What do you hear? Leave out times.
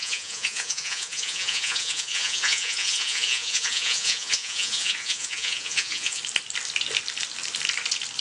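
Breaded paneer fingers shallow-frying in hot oil.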